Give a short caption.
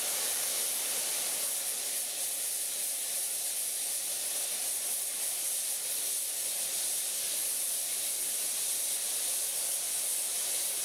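Small industrial tank steam locomotive clanking and hissing at close range.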